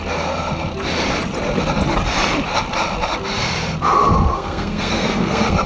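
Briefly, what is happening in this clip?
Norco Range A1 mountain bike riding down a dirt-and-rock singletrack: tyres rolling and the bike rattling over the ground, with wind on the microphone and the rider's heavy breathing.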